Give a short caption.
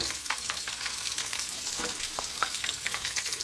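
Breadcrumb-coated chicken legs sizzling in hot oil in a small frying pan, a steady dense crackle of many sharp little pops.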